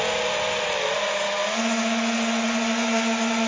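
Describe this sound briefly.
FPV quadcopter's electric motors and propellers whining, heard from the onboard camera.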